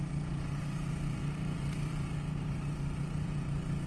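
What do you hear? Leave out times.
A steady low mechanical hum throughout.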